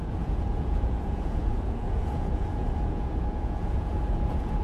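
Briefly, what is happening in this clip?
Hankyu 8000 series electric train with Toshiba GTO-VVVF inverter control, heard from inside the car running between stations. A steady low rumble of wheels on rail, scattered clicks over rail joints, and a steady high tone held throughout.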